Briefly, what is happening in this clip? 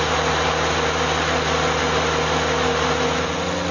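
Blastcrete Mason Mate mixer-pump running steadily with an engine-like hum.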